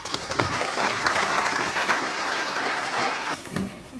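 Audience applauding, which dies away about three and a half seconds in.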